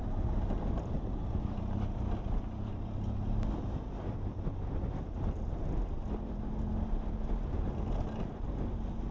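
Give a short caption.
Benelli TRK 502X's parallel-twin engine running steadily as the motorcycle rides along, with heavy wind noise on the on-bike microphone.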